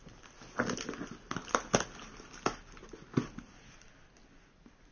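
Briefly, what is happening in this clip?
Packing tape on a cardboard box being slit with a small blade and torn open, with paper and packaging crinkling in irregular bursts and clusters of scratches and clicks.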